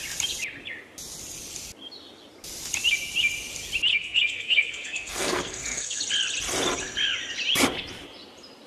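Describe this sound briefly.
Birds chirping in the background.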